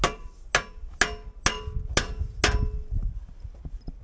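A hammer striking metal six times, about two blows a second, each blow ringing briefly.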